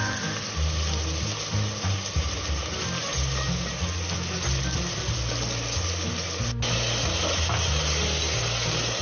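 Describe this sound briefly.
Chopped onions, bay leaves and curry leaves sizzling in hot oil in a pot while being stirred with a slotted spatula.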